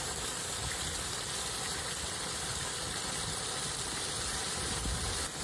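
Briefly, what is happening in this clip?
Small rocky stream running over stones, a steady rushing, with louder low rumbles a few times.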